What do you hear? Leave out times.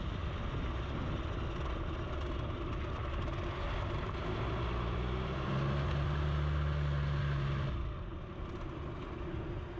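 Suzuki FZ50 49cc two-stroke moped engine running under way, with road noise.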